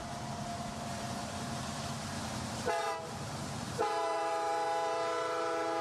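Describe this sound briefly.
Lead locomotive's horn (a CN SD70M-2) sounding a chord of several notes.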